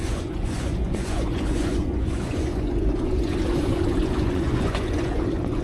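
Spinning reel being cranked to wind in a sabiki rig with a fish on, ticking about three times a second for the first two seconds, over a steady rush of wind and sea.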